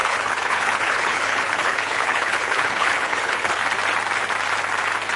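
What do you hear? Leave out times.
Live theatre audience applauding steadily.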